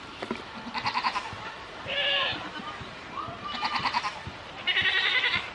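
Goats bleating: four calls in quick succession, most of them quavering, with the last one the loudest.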